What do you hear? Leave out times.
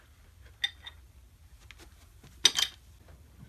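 Metal weight plates on a small plate-loaded dumbbell clinking against each other as it is handled.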